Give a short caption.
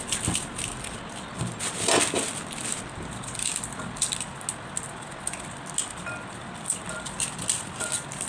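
Garlic bulbs being broken apart by hand into cloves: dry papery skins crackling and rustling, with irregular small clicks as cloves drop into a glass bowl.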